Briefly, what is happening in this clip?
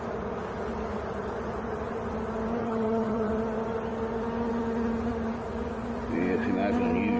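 Honeybees buzzing steadily around an open hive.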